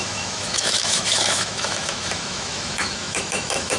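Light clicks and taps of a spoon against cookware while cornstarch is spooned in. There is a scraping cluster about a second in, then a run of separate sharp taps near the end.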